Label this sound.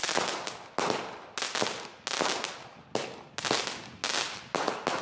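fireworks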